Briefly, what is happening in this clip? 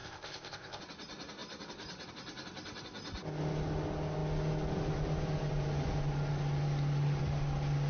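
A small electric toy motor runs with a steady buzzing hum in two long stretches, starting and stopping abruptly. Under it lies a constant hiss of shallow running water.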